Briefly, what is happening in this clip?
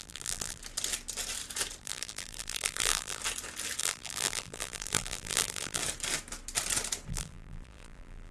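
A foil-wrapped trading-card pack (Panini Origins) being torn open and crinkled in the hands.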